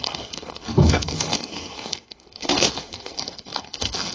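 Plastic packaging crinkling and tearing as it is pulled open by hand: a dense run of irregular crackles, with a thump about a second in and a sharp, louder crackle near the middle.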